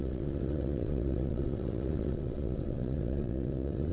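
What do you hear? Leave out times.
Suzuki GSX-R 600 inline-four engine idling steadily.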